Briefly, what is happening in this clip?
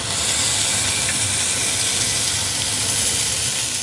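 Food sizzling in a hot pan.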